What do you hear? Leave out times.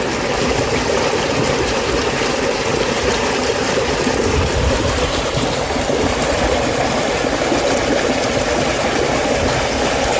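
Small muddy stream rushing and splashing over a rough dirt bed: a steady, unbroken water noise.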